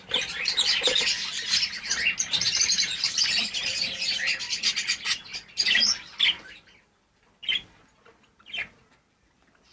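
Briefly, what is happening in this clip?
Lovebirds chattering with shrill chirps and squawks, many birds calling over one another.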